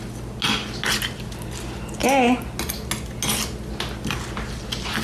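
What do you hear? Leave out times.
A spoon stirring a wet marinade in a stone molcajete, with repeated short clicks and scrapes of the spoon against the stone.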